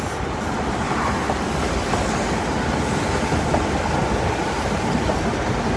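Steady road and engine noise inside a car's cabin while driving, a low rumble with an even rush of air over it.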